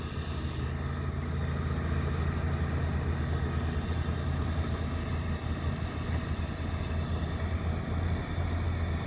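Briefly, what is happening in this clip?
Heavy diesel engines running steadily under load, a crawler bulldozer pushing a loaded dump truck that is stuck in mud: a continuous low, even drone.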